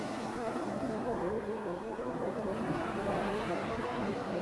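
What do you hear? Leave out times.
Sea waves breaking on a sandy beach: a continuous wash of surf that swells and ebbs with each breaker.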